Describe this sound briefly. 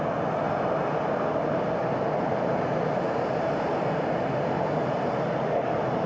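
Boeing 737-700 Business Jet's twin CFM56-7B turbofans running at taxi power: a steady jet roar.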